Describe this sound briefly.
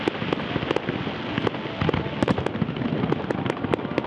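Aerial firework shells bursting in quick succession, a dense, continuous barrage of bangs and crackling.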